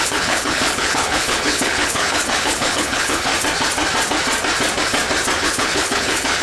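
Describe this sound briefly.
1917 Avery tractor's engine running hard under heavy belt load, a fast, steady, even beat of knocks and exhaust.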